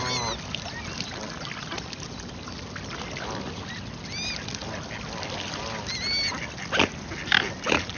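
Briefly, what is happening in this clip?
Mixed waterfowl calling at intervals: mallard quacks and Canada goose calls, scattered short calls with a few higher chirps, over a steady background hiss.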